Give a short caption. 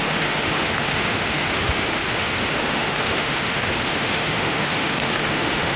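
Steady rain falling under a rainforest canopy: an even hiss of rain with scattered single drips, a few of them louder than the rest.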